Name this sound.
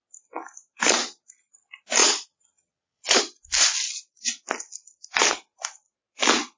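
slime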